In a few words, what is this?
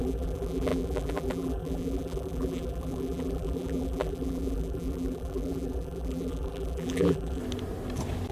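hum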